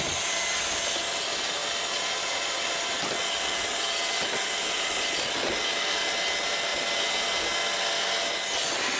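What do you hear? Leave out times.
Roomba robot vacuum running, heard from on top of it: a steady whir of its vacuum motor and brushes, with a few short knocks.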